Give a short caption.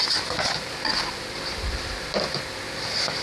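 Plastic-bagged model-kit parts, the paper instruction manual and the cardboard box rustling and crinkling as they are handled, with scattered clicks and taps.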